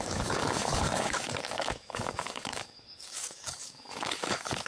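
Crinkling and tearing of a camp-meal food pouch being handled and torn open. There is a dense run of crackles for about the first two seconds, then scattered crinkles.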